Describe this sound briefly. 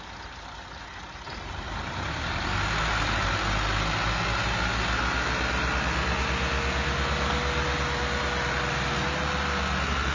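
Two diesel farm tractors pushing against each other head-to-head.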